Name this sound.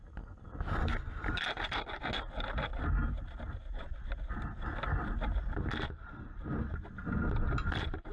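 camera handling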